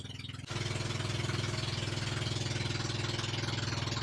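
Pump boat's engine running steadily under way, drowned in heavy wind noise on the microphone. About two-thirds of a second in, the sound jumps abruptly louder and windier, then holds steady.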